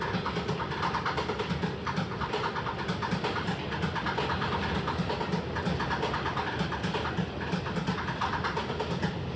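New York City Subway car running at speed, heard from inside the car: a steady rumble with wheels clacking and knocking over rail joints.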